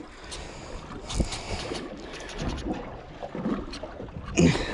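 Wind on the microphone and water against a small boat's hull, with scattered light knocks and clicks and two louder thumps, one about a second in and one near the end.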